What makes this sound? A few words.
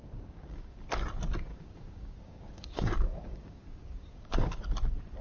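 fishing reel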